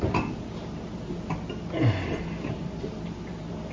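A few light clicks and knocks, the sharpest about a third of a second in, over a faint steady low hum.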